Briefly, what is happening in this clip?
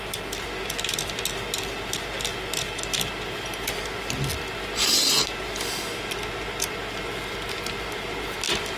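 Small scattered clicks and rattles of wires and plastic connectors being handled at a 3D printer's extruder, over a steady low hum.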